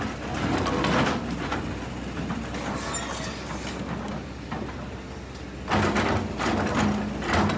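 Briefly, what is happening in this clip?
Kobelco hydraulic excavator running, its diesel engine and hydraulics working under load, while the steel bucket scrapes and knocks against a large boulder and loose rock, with frequent clattering of stone throughout.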